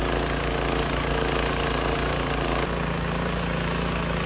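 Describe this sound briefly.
Gas-engine snowblower running steadily under load while its auger and impeller throw snow out of the chute.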